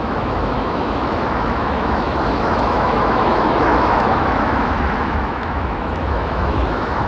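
Passing vehicle heard as a broad rushing rumble that swells to its loudest about halfway and then fades.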